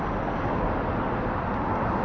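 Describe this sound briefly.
Canadian Pacific double-stack container train's well cars rolling past over a bridge.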